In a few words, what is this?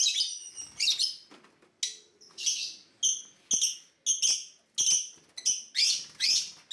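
lovebird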